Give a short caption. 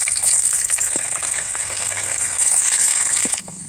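Crickets chirring steadily at night.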